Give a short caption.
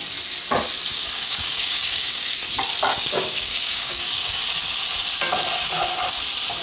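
Chopped onions frying in a hot cast iron pan.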